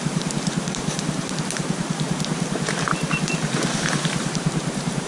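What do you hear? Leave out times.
Wood campfire crackling, with irregular sharp pops and snaps over a low, steady background.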